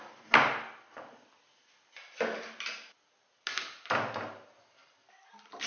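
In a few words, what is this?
drill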